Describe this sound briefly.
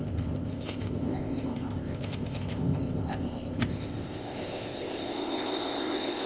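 Interior of a BTS Skytrain EMU-A train coming to a stop at a platform.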